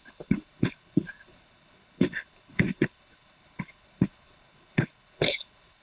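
Stylus tapping on an iPad's glass screen while handwriting: about a dozen short, faint, irregularly spaced clicks.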